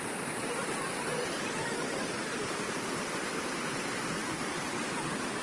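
Steady rush of white water cascading down a waterfall over rocky ledges.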